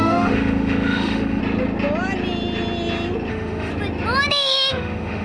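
Electric chaff cutter (fodder-cutting machine) running with a loud, steady motor hum.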